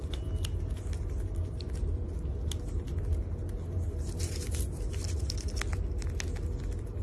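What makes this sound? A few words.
squirrel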